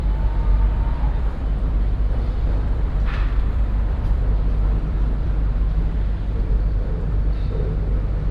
金城一路52巷, East Dist., Hsinchu City - Next to the construction site
Next to the construction site, traffic sound, Binaural recordings, Sony PCM D100+ Soundman OKM II